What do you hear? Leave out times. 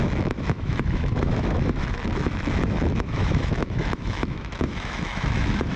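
Aerial fireworks display: shells bursting in a rapid, irregular barrage of sharp bangs over a continuous crackle that goes on without a break.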